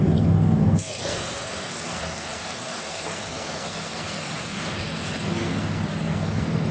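Spices frying in hot oil in a pot; about a second in, chicken broth is poured onto the hot spiced oil and a loud sizzling hiss starts suddenly, then slowly eases as the liquid settles.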